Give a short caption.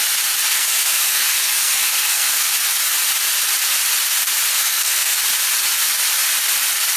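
Chunks of beef and sliced onion sizzling in a hot frying pan: a steady, even hiss.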